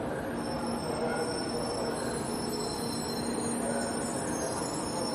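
A 700 series Shinkansen train pulling slowly into the station platform: steady running noise with several thin, high squealing tones held over it.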